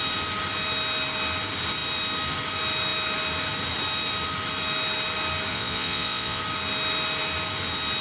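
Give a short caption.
CNC spindle running at high speed with a small end mill milling a circular pocket in a brass plate: a steady whine over a high hiss of cutting.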